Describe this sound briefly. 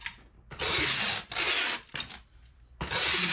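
Packing tape screeching off a handheld tape gun as a cardboard shipping box is taped shut.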